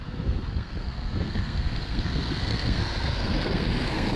Sound effects > Vehicles
tampere car4
automobile, car, vehicle